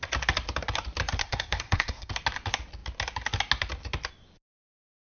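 Rapid computer-keyboard typing, a few scattered keystrokes at first and then a quick, steady run of clicks that cuts off suddenly about four and a half seconds in.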